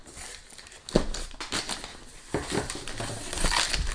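Cardboard box being torn open: packing tape ripping and cardboard flaps being pulled back, with irregular crinkling and scraping and a sharp crack about a second in.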